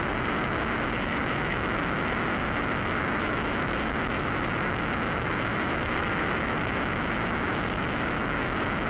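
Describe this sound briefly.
Mosquito NRG powered hang-glider harness engine and propeller running steadily in flight, mixed with a constant rush of wind.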